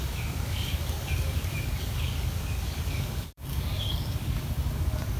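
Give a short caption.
Outdoor ambience: a steady low rumble of wind on the microphone with faint, short bird chirps scattered throughout.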